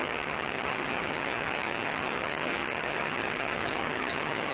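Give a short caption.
Steady, even outdoor forest ambience hiss.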